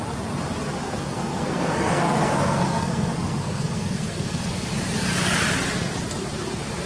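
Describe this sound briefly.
Road traffic: a steady low engine hum.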